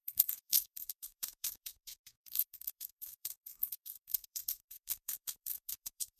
Sound effects > Objects / House appliances
Some coins being tossed in my hands, chopped down to small clips